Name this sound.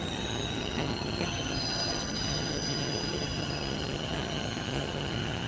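train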